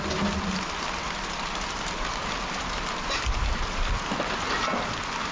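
Steady rain falling, with scattered drops ticking, and a brief low rumble a little past the middle.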